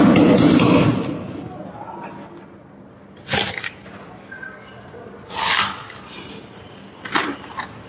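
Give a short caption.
A metal scraper scraping and chipping thick frost build-up off the inside of a freezer, in rapid, crunchy strokes.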